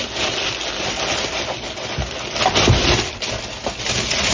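Paper packaging rustling as items are handled out of a subscription box, with a single low thump about three seconds in.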